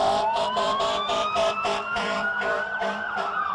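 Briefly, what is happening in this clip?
Several emergency vehicle sirens, including fire apparatus, sounding at once and overlapping.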